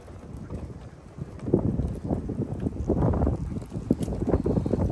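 Wind buffeting the microphone: a low, uneven rumble that grows louder and gustier about one and a half seconds in.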